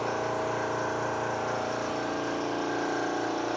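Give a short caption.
Air Venturi 220-volt high-pressure air compressor running steadily while pumping a tank up past 4,000 psi.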